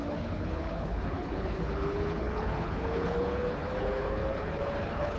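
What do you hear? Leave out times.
Diesel multiple unit heard from its driving cab, its engine and transmission whining higher and higher as the train picks up speed over a steady low running rumble.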